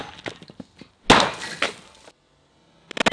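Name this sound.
flail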